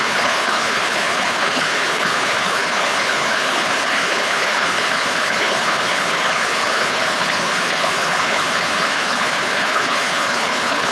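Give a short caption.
Shallow river flowing over a stony riffle: a steady rushing of water.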